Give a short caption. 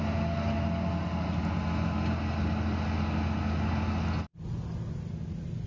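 Large farm tractor's diesel engine running steadily under load while pulling a subsoiler through the ground.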